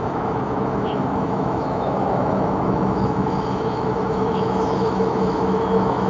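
Light twin-engine propeller plane flying overhead: the steady droning hum of its engines and propellers.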